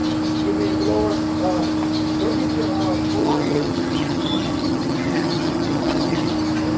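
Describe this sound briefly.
Indistinct voices of people talking at a distance, over a steady low hum.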